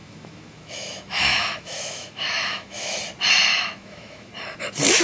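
A child panting quietly into the microphone, about six quick breaths half a second apart, then a louder gasping breath near the end.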